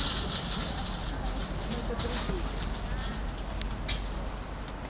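City street ambience with faint talk from a queue of people. A short swell of hiss comes about two seconds in, and a sharp click near the end.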